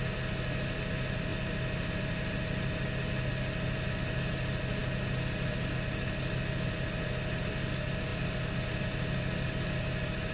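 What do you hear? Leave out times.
Steady, unchanging drone of a helicopter's engine and rotor, heard from aboard the aircraft: a strong low hum with a few steady whining tones above it.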